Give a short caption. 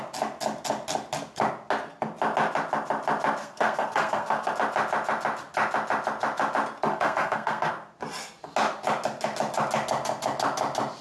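Chinese cleaver rapidly chopping red onions on a bamboo cutting board: fast, even knocks of the blade on the wood, with a few short pauses.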